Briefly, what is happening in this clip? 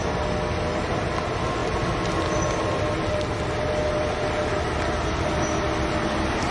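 BelAZ 75710 mining dump truck running as it drives, a steady heavy mechanical rumble with a faint held whine over it.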